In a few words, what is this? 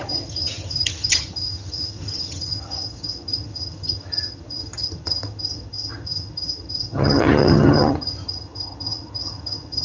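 cricket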